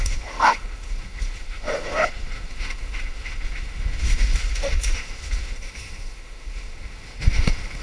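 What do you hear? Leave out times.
Wind buffeting the microphone and a jolting rumble with knocks from moving fast over a rough dirt trail.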